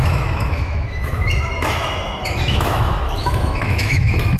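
Busy badminton-hall din: sharp racket hits and footfalls on the wooden court floor from several courts, with short high shoe squeaks and distant voices, all echoing in the big hall.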